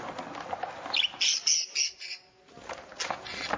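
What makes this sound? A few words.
budgerigar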